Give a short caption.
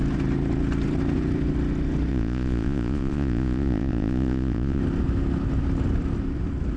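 KTM 1090 Adventure R's V-twin engine running under way.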